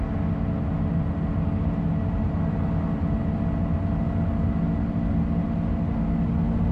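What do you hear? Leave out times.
Scania K270UB bus's five-cylinder diesel engine and drivetrain running at steady road speed, heard inside the cabin from the rear seats, with road rumble.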